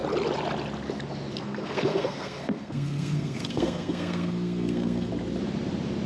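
Engine running steadily in the background, its pitch shifting about two and a half seconds in and again near the end, with a few sharp knocks as the magnet and rope are handled and cast from the plastic kayak.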